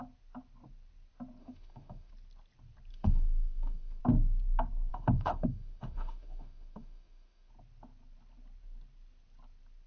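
Irregular knocks, taps and bumps on the plastic hull of a Hobie Outback kayak as fishing gear is handled over its side, with a cluster of louder knocks between about three and a half and six and a half seconds in, then only faint taps.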